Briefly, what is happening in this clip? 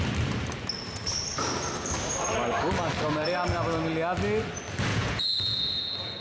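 Basketball being dribbled on a hardwood gym floor, repeated bounces echoing in the large hall.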